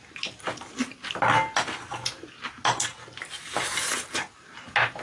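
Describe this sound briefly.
Spoons and chopsticks knocking and scraping against ceramic bowls as two people eat rice, with scattered clicks and short noisy scrapes, alongside mukbang-style eating sounds.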